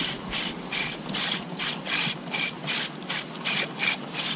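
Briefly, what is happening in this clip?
Spinning reel being cranked to retrieve a lure.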